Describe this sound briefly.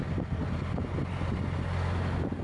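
A pickup truck's engine running steadily, with wind buffeting the microphone.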